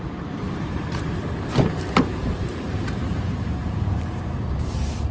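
Two short clicks about one and a half seconds in, a rear side door of a 2017 Toyota 4Runner being unlatched and opened, over a faint steady outdoor background. A brief rustle near the end.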